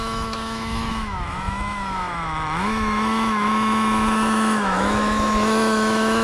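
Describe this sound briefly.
Kyosho FW06 1/10-scale RC touring car's small nitro engine running at speed, holding a steady high pitch for stretches and repeatedly dropping and surging back as the throttle is released and reopened.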